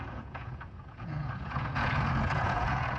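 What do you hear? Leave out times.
Pickup truck with a front snow plow blade pushing snow along the street: its engine running steadily.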